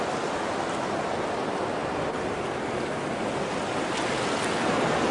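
Waterfall: a steady rush of falling water, growing a little louder near the end and then dropping back suddenly.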